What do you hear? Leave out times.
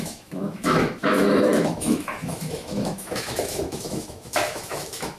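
Collie puppies play-fighting, vocalising in short, irregular bursts.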